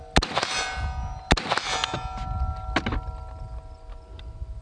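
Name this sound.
rifle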